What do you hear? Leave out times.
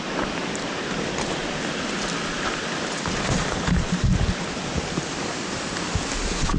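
Steady rush of river water.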